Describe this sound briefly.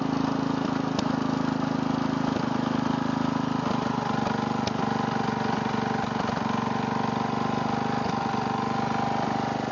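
Carver 168 single-cylinder four-stroke engine, freshly fitted with a new piston, running steadily with no load.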